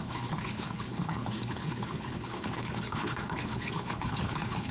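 A knife end stirring a wet lotion-and-soap mixture in a plastic tub: faint, irregular small clicks and scrapes against the plastic.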